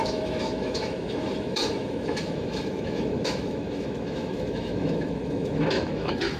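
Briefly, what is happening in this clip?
Metal spoon stirring dried anchovies in a metal wok, scraping and clinking against the pan over a steady hiss.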